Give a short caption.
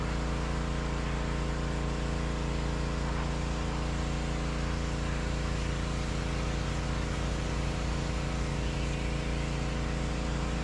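Gas pressure washer with a 209cc engine running steadily under a constant hiss of high-pressure water spraying onto concrete.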